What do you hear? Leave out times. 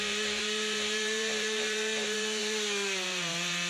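Stihl two-stroke chainsaw at full throttle cutting into a log, its pitch dipping briefly as it bogs down under load.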